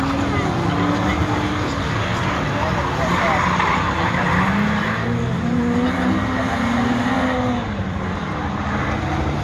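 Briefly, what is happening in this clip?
Streetstock race cars lapping a dirt oval, their engines rising and falling in pitch again and again as they back off into the turns and accelerate out.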